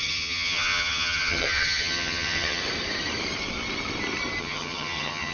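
Regional TER passenger train running through the station with a high metallic squeal of steel wheels on rail: several shrill tones held over a low rumble.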